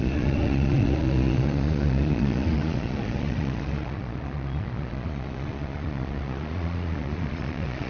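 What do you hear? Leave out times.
Busy city street sound: car traffic running past with people talking.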